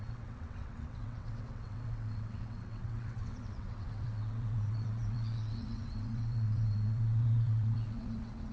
hochdahl, neanderkirche, friedhof
project: :resonanzen - neanderland soundmap nrw: social ambiences/ listen to the people - in & outdoor nearfield recordings
friedhof an der neanderkirche